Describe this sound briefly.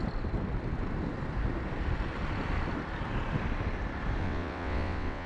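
Wind buffeting the microphone of a moving motorcycle, over a steady rumble of engine and tyre noise from the bike and the road traffic around it.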